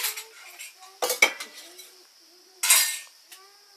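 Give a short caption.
Steel plates, bowls and cups clattering in several short bursts as they are handled and moved about on a kitchen shelf.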